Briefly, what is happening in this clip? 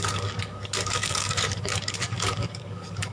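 Clear plastic parts bag crinkling in the hands as it is turned over.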